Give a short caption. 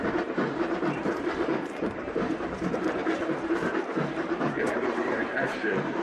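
Stadium crowd noise at a college football game between plays: a steady din of many voices with scattered sharper sounds mixed in.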